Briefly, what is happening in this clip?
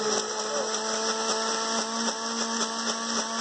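A few short knocks and rattles.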